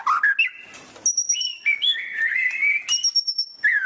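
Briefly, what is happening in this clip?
White-rumped shama (murai batu) singing in full voice: a long, varied run of rich whistles, quick trills and chattering notes, with a few brief pauses.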